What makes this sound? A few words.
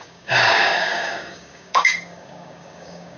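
breath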